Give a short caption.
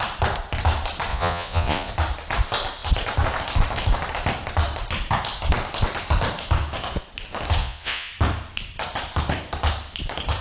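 Tap shoes striking a wooden floor in an unaccompanied, improvised tap dance: a dense, fast stream of taps and heavier heel drops with a few brief pauses.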